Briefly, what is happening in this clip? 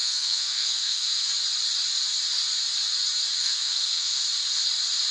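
Steady, high-pitched white-noise hiss that never changes, played as a monotonous sleep sound to soothe a baby.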